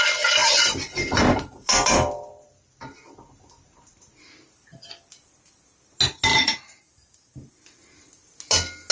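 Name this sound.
wok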